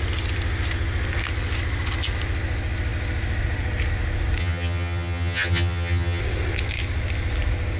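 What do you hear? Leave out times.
A cat biting and tugging at a small dead bird's body and feathers.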